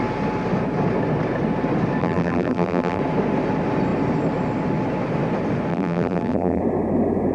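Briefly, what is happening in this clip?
Steady rumble of a train of coaches running past on the rails, with a faint high steady whine throughout.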